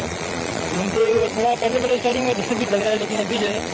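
Loud, steady rush of sea surf breaking on a beach, with a man's voice speaking over it from about a second in.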